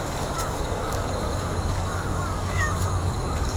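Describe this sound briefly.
Orange-and-white cat meowing.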